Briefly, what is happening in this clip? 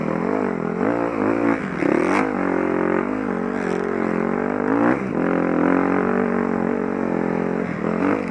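Enduro dirt bike engine revving up and down quickly as the throttle is worked.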